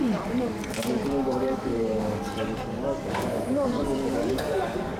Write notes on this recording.
Recording the clients in the supermarket just before Christmas.